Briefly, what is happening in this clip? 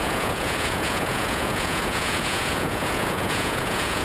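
Steady loud rush of wind over an onboard GoPro camera mounted under the wing of a ParkZone Habu electric ducted-fan RC jet in flight, mixed with the ducted fan running.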